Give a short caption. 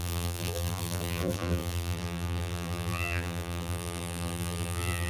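Tap water running steadily over a plastic cutting board and a cutlassfish being rinsed, with a few sharp knocks and taps on the board.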